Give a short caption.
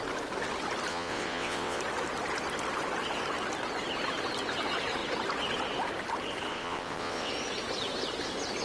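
Steady rushing of a stream.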